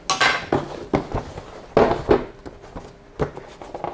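Cardboard jigsaw puzzle box being handled on a table: a string of knocks and clatters, about five in four seconds, with a crinkly rustle near the start.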